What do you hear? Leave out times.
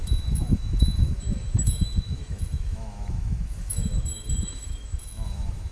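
A small metal bell jingling in short, irregular rings, over a low rumble.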